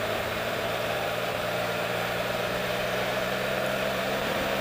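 2014 Can-Am Spyder RT's three-cylinder engine running at a steady low speed, a constant even hum while the three-wheeler rolls slowly.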